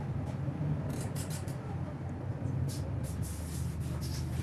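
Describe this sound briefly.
Scattered light metallic clicks and taps as a Honda CD 70's clutch worm and clutch lever arm are handled and fitted into the clutch cover, over a steady low hum.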